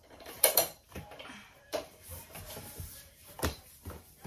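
A few scattered short knocks and thumps, irregularly spaced, the loudest about two-thirds of a second in.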